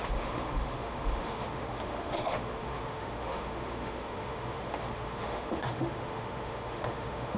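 A few light clicks and knocks of wooden pieces being handled and fitted against a stopped lathe's headstock, over a steady machine hum.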